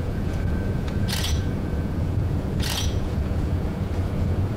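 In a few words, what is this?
camera shutter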